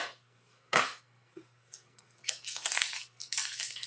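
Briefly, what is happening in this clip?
Plastic wrapper of a Bowman baseball card value pack crinkling and tearing as it is cut open with scissors and unwrapped.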